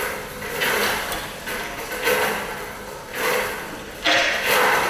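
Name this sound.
coil springs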